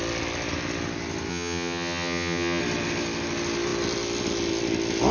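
Maruyama Aridream AD26AS-SB brush cutter's 26cc two-stroke engine (34 mm bore) running at high throttle, steady, with a quick change in pitch and a louder moment near the end.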